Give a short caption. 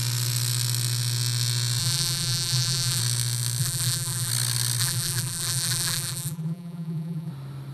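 TIG welding arc buzzing steadily with a hissing edge as a tube joint is welded.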